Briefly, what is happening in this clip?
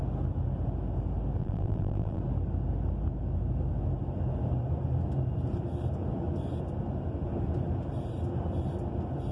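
Truck cab interior while cruising on the highway: a steady low diesel engine drone with road and tyre noise.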